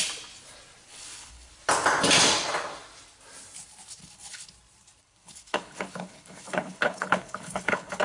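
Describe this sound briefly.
Ratcheting PVC pipe cutter clicking as it is squeezed through a white PVC drain pipe.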